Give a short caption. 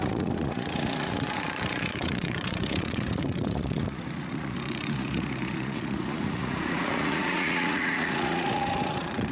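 Racing kart engines running hard on a road course, their pitch rising and falling in several passes as the karts accelerate and lift through the corners.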